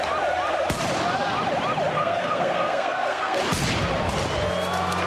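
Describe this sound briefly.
Police sirens.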